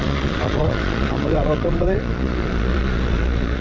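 Wind buffeting the microphone while riding: a loud, steady low rumble with a noise hiss over it. A man's voice talks through it for a second or so, starting just under a second in.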